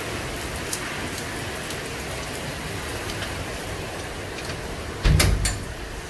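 Steady rain on a surface, with a few faint clicks and one loud short knock about five seconds in.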